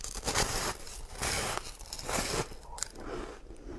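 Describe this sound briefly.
Close-miked biting and chewing of a frozen ice bar: a dense run of sharp crunches, with scraping as the bar is pressed into a tub of frozen crumbs.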